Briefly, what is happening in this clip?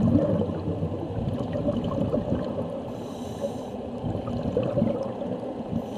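Scuba diver breathing through a regulator underwater.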